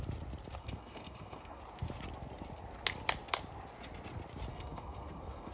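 Dogs' paws scampering and scuffing through loose wood-chip ground cover, an irregular patter of small clicks and rustles. About halfway through, three sharp clicks come in quick succession.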